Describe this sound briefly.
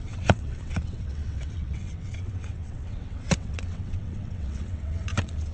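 A donkey's hard hoof being pared with a hoof-trimming push blade.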